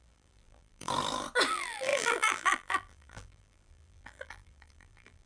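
Girls laughing loudly in a burst of about two seconds, starting about half a second in, followed by only faint small clicks.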